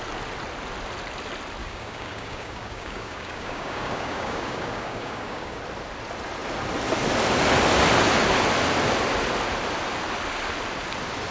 牛角聚落, Nangan Township - Sound wave
Sound wave, On the rocky coast
Zoom H6 +Rode NT4
福建省, Mainland - Taiwan Border, 14 October 2014